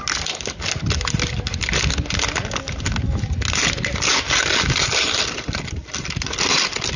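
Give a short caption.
Brown paper courier bag being crumpled and torn open by hand, in irregular bursts of rustling and tearing.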